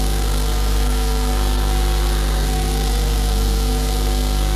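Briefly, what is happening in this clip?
Steady electrical mains hum with a buzzy stack of overtones over a constant hiss, unchanging throughout.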